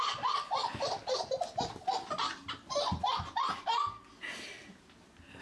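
A baby laughing in a quick run of high-pitched belly laughs, about three a second, stopping about three and a half seconds in.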